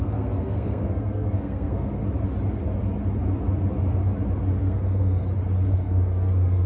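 MTR Island Line M-Train running between stations: a steady low hum with a dense rumble of wheels on rail, the hum getting a little stronger near the end.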